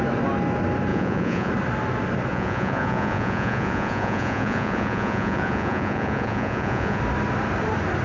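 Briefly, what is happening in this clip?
Stadtbahn light-rail train running along the track, heard from inside the passenger compartment.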